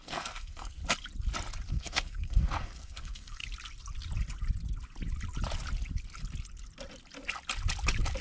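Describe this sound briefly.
Water trickling and splashing, with many small quick drips and clicks.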